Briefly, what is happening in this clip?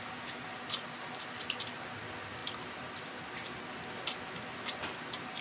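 Close-up eating sounds of a person picking apart and eating small crabs with rice by hand: wet chewing and lip smacks with irregular sharp clicks of crab shell, over a steady low hum.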